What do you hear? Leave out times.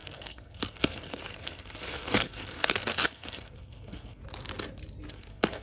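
Parcel being unwrapped by hand: a taped black plastic bag crinkling and tearing.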